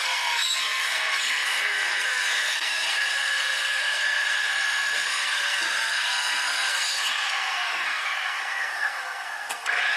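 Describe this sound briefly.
Old Skilsaw circular saw fitted with a fine finish blade, cutting through a sheet of wall paneling.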